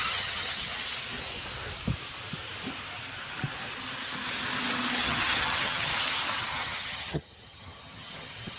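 HO scale model train at full throttle: the locomotive's motor and the wheels on the track give a steady hiss and whir that swells as the train passes, with a few light clicks from the rail joints. The sound drops suddenly about seven seconds in.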